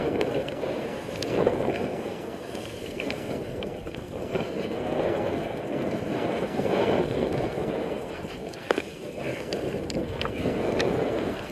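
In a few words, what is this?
skis on snow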